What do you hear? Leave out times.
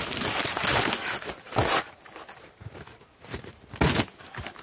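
Resinous fatwood splintering and tearing as pieces are wrenched off a weathered, decayed snag.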